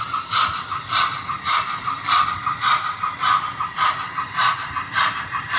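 HO scale Trix Flying Scotsman model steam locomotive running with its train: an even, repeating chuff beat of just under two a second.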